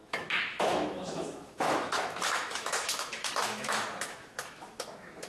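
A pool shot, the cue striking the ball and the object ball dropping, followed from about one and a half seconds in by a few people clapping for about three seconds.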